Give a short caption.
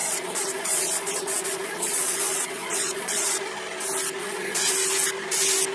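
Airbrush spraying in short, uneven bursts of hiss as the trigger is worked on and off, over the steady hum of its air compressor.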